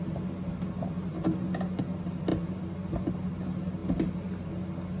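Screwdriver turning a screw into the plastic back panel of a boombox: a few sharp clicks and taps of metal on plastic, the loudest about one and a half seconds in and another near the end, over a steady low hum.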